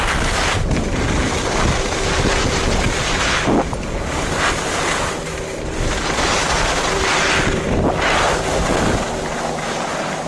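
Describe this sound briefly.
Skis scraping and hissing over packed snow on a downhill run, with wind buffeting the microphone in gusts.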